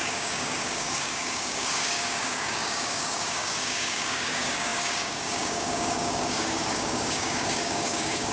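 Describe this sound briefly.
CNC plasma torch cutting 1.8 mm stainless steel sheet.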